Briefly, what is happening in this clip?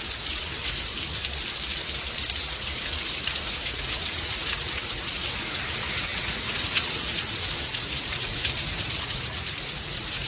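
Steady rain from a rainstorm, a constant hiss with many fine drop ticks.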